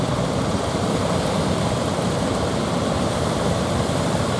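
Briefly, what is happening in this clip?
Sea surf washing onto the shore with wind, a steady rushing noise.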